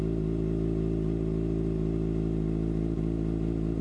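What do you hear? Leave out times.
2013 Kawasaki ZX-6R 636's inline-four engine idling steadily through a Racefit carbon slip-on exhaust.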